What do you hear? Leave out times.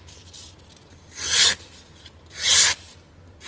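Knife blade slicing through a sheet of paper in a sharpness test.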